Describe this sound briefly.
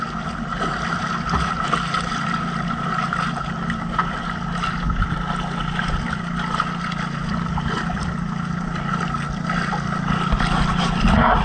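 Small motorboat's engine running at a steady drone, with water rushing along the hull.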